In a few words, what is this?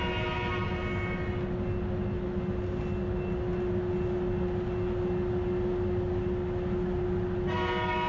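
train horn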